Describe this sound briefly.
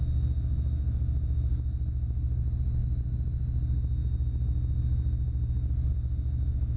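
Single-engine light aircraft's piston engine and propeller droning steadily in flight, heard from inside the cockpit.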